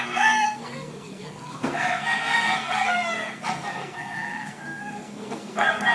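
A rooster crowing more than once, one long crow falling in pitch at the end. A sharp click from the TV set's front-panel knob comes near the end.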